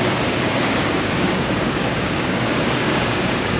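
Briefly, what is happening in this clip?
Steady rushing noise of a ferry's churning propeller wake and wind over the deck, with a faint steady hum underneath.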